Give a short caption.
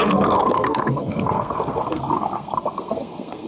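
Scuba regulator exhaust bubbles from a diver breathing underwater.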